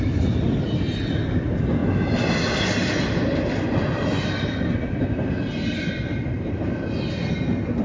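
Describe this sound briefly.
BNSF double-stack intermodal well cars rolling past at close range: a steady heavy rumble of steel wheels on rail.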